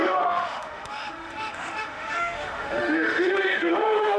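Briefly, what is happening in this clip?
Voices calling out and talking throughout, with crowd noise behind them.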